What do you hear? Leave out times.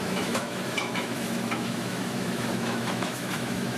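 Kitchen knife cutting through dough and tapping on a stainless-steel worktop: a scattering of sharp taps at irregular intervals over a steady kitchen hum.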